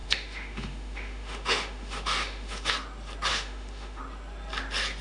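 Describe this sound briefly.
Kitchen knife slicing tomatoes on a wooden cutting board: repeated short cuts and knocks of the blade against the board, in uneven runs with short pauses.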